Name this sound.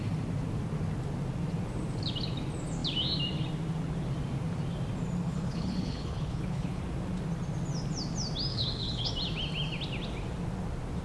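bird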